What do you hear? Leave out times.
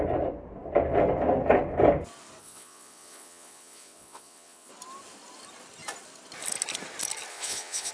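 A stiff brush stroked rapidly back and forth over a sheet-steel tray.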